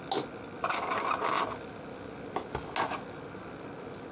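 Light clicks and clatter of a small glass bottle with a green plastic cap and small plastic model parts handled on a hobby desk: a sharp click about a third of a second in, a cluster of clatter around one to one and a half seconds, and a few light clicks near three seconds.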